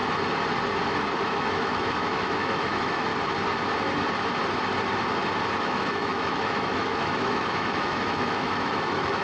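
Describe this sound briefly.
Alfa Laval BRPX309 disc-bowl centrifuge and its electric drive motor running at speed on a test run: a loud, steady, even whir that does not change.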